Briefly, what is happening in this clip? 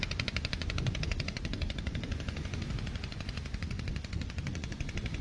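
Natural gas flare stack burning: a continuous, rapid crackling rattle over a steady low rumble.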